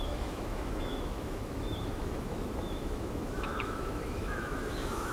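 Red-flanked bluetail giving short, thin, high call notes, repeated every second or so, over a low steady rumble.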